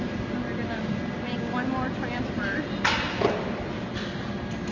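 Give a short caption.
Steady drone of running foundry machinery, with several held tones over a constant noisy hum.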